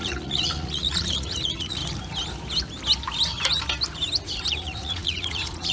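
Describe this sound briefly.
A brood of ducklings peeping continuously, a dense chatter of short high peeps.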